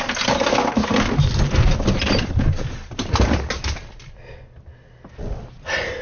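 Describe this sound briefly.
Rummaging on a shelf of small items.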